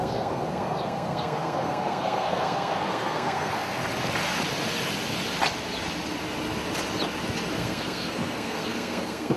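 Steady vehicle noise, a rumble with a broad hiss that swells in the middle, with short high chirps scattered through it and a sharp click about five and a half seconds in and again near the end.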